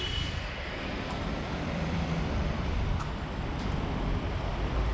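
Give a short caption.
City street traffic: motor vehicles passing with a continuous low rumble.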